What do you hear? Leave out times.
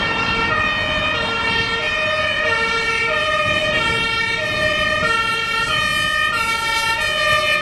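Two German two-tone emergency sirens (Martinshorn) on a Mercedes-Benz 1224 LF 16/12 fire engine and a VW T5 crew van, one of them a compressed-air horn, each alternating high and low out of step with the other over city traffic noise.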